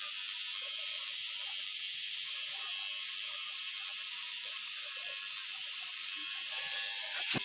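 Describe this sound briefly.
Cartridge pen tattoo machine running steadily with a high, even buzz as the needle lines ink into the skin of a forearm.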